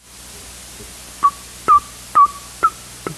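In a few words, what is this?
chirps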